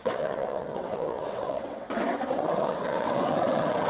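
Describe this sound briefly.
Skateboard wheels rolling on the concrete of a drained swimming pool, broken by sharp knocks of the board hitting the concrete.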